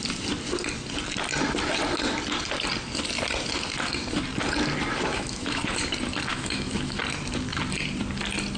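A person chewing a bite of fried empanadilla with flaky pastry crust: a run of irregular small crunches and wet mouth clicks close to the microphone.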